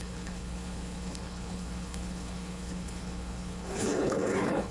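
Metal parts of a mill's Z-axis ball screw assembly being worked by hand with a hex key: a few faint clicks over a steady low hum, then a loud rubbing scrape lasting about a second near the end.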